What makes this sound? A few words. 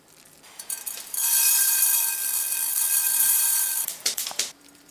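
bowl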